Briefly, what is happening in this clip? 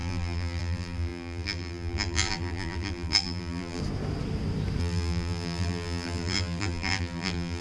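Scattered metallic clicks and clinks of an L-shaped wheel spanner on the wheel nuts of a Toyota Innova as it is pushed round by foot to tighten them.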